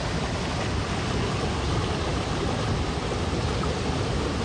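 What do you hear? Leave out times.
Rushing mountain stream tumbling over rocks in white-water rapids, a loud steady roar of water.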